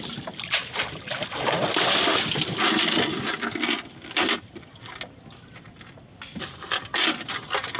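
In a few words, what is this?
cast net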